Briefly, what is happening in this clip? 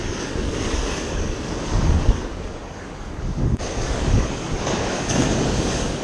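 Surf washing and breaking against the rocks of a jetty, with gusts of wind buffeting the microphone.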